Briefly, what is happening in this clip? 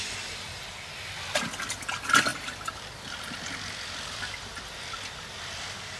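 A steady low motor hum runs under faint water sounds.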